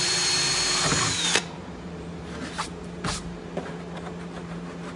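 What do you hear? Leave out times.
Cordless drill with a twist bit boring a hole through a wide-body over-fender flare.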